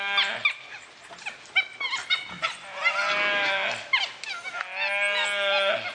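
Gaur bawling: three long, drawn-out cries of about a second each, spaced a couple of seconds apart, with short squeaky calls in between.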